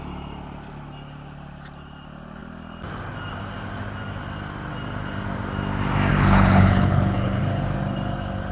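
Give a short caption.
Motor scooter riding past close by.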